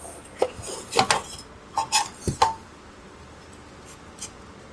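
A run of sharp metal clinks and knocks, about seven in the first three seconds, some with a short ring, as a fan assembly and hash board are pushed into a Goldshell Mini Doge box miner's metal case; after that only a few faint ticks.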